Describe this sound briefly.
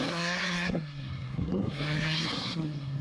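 Turbocharged tractor engine revving hard, its pitch climbing and dropping again over and over as the tractor is driven flat out. The rear tyres spin and tear through the turf, adding a rough scraping noise and knocks.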